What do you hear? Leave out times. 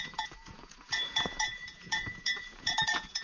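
Livestock neck bells clanking and ringing over and over as farm animals shuffle into their stalls, with knocks and rustling.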